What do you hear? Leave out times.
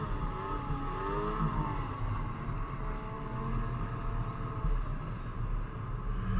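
Yamaha snowmobile engine running under way, its pitch rising and falling with the throttle.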